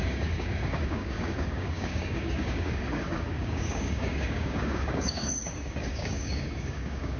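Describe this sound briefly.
Freight cars rolling past at close range: a steady heavy rumble of steel wheels on rail.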